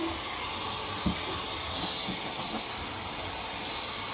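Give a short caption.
KYK KVAC950K 1 kW wet/dry vacuum running in blower mode, its motor pushing a steady rush of air out of the hose nozzle.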